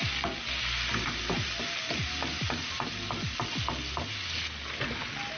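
Diced onion sizzling in hot oil in a frying pan, with a steady hiss. A wooden spoon stirring it knocks and scrapes against the pan many times.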